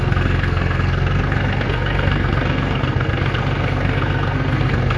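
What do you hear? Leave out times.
Kioti DS3510 tractor's three-cylinder diesel engine idling steadily, its note shifting a few times as the front loader's hydraulics are worked with the joystick.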